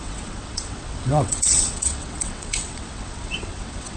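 A short grunt-like vocal sound, then a brief scrape and a few sharp separate clicks, typical of rope and climbing-gear handling.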